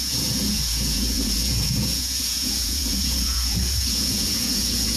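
Kitchen faucet running steadily, its stream splashing into the sink.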